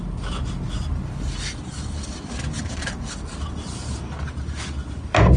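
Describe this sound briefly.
A cloth rag rubbing over a wooden kitchen roll stand, wiping down its finish with a steady soft scuffing.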